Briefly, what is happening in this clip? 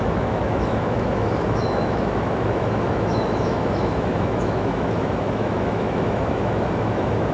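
Bank of rooftop air-conditioning outdoor units running steadily: a constant mechanical drone with a low hum underneath. Its low-frequency noise is the complaint, which the neighbour suspects is made worse by resonance in the units' aluminium enclosure.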